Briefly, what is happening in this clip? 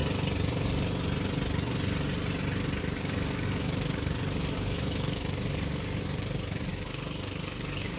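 An engine running steadily at an even speed, with a fast, throbbing low pulse under a constant rushing hiss.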